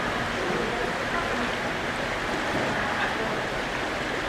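Steady splashing and churning of pool water as several people exercise in chest-deep water in an indoor swimming pool, with faint voices in the background.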